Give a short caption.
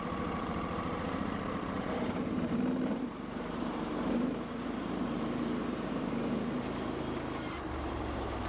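Portable band sawmill's engine running steadily.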